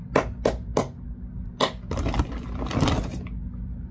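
Handling noise as a skein of yarn is picked up: three quick sharp clicks about a third of a second apart, another click a second later, then a soft rustle.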